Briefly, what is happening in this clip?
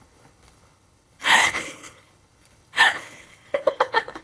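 A person laughing softly in short, breathy bursts.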